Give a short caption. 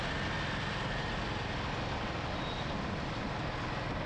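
Steady wind and road noise of a motorbike riding through city traffic.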